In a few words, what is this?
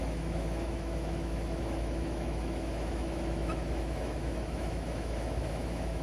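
excavator engine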